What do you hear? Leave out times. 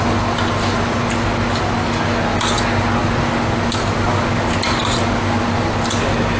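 Eating utensil clicking and scraping against a plate at irregular intervals, a dozen or so sharp clicks, over a steady low hum.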